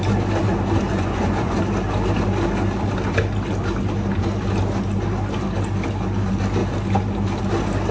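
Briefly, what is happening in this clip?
AEG Lavamat 76850 front-loading washing machine filling: a stream of water pours into the turning drum and onto the tumbling wet laundry, with a steady low hum underneath.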